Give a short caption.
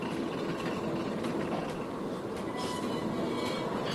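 Narrow-gauge passenger carriages rolling slowly past on the track: a steady rumble of wheels on rail that grows gradually louder.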